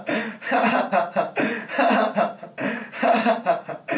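A young man laughing in repeated bursts.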